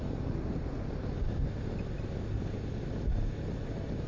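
Suzuki V-Strom 250 parallel-twin motorcycle cruising at a steady speed: a low, even engine drone under wind rumble on the rider's microphone, with a couple of brief louder wind buffets.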